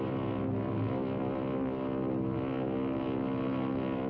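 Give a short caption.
An ocean liner's horn sounding one long, steady blast at a constant pitch, rich in overtones.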